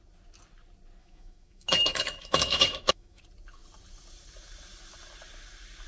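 Kitchenware clattering in two quick bursts with a metallic ring, followed by a faint steady hiss that cuts off suddenly.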